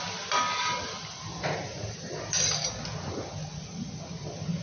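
Metal wire spider strainer and slotted spoon clinking against each other and the aluminium kadai as fried balls are scooped out of the oil: three light clinks, the first with a brief metallic ring.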